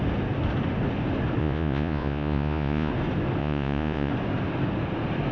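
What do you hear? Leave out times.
Historic tram running along street track, heard from inside the car: a steady rumble and rattle of wheels and car body.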